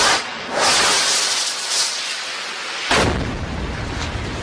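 Two explosions: a sharp blast at the start, a couple of seconds of rushing noise, then a much heavier blast about three seconds in whose deep rumble carries on.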